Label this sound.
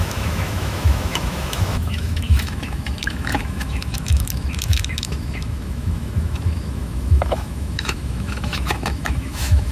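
plastic jar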